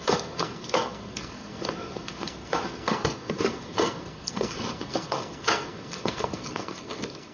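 Handheld cardstock paper dragon puppet being worked for ASMR: its paper jaws clapping shut in irregular sharp snaps, a few much louder than the rest, with paper rustling and crinkling in between.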